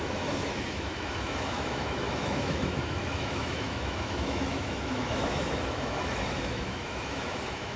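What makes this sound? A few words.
train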